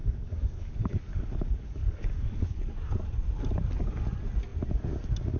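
Wind buffeting the camera's microphone as a mountain bike rides down a dirt forest trail, over a low rumble of tyres on dirt. The bike clatters over bumps in frequent short clicks and knocks.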